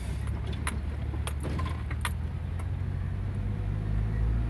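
Engine and road noise of a moving vehicle heard from inside the cab: a steady low drone that grows louder near the end, with a few sharp rattles in the first half.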